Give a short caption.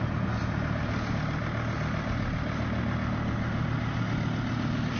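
Farm tractor engine of a tractor-drawn tourist bus running steadily at an even, low pitch.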